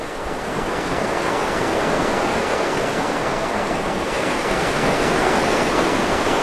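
Sea surf on a sandy beach: small waves breaking and washing up the shore in a steady, unbroken rush.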